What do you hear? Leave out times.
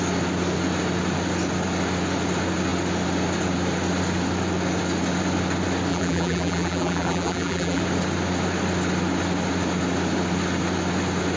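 Steady low drone of a running machine, constant in pitch and level.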